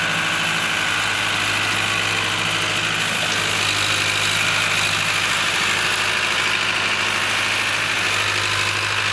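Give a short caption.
Escorts Powertrac 4455 tractor's diesel engine running steadily at one even speed, a constant low hum.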